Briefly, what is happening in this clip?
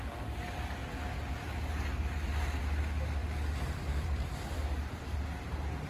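Motorboats running on the canal below, a steady engine drone and wake wash, with wind rumbling on the microphone and indistinct voices.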